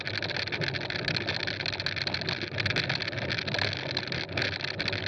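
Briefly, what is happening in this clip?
Mountain bike rolling fast over a gravel road, heard from a camera mounted on the bike: a steady rush of tyre noise and wind with many small clicks and rattles from gravel and the bike.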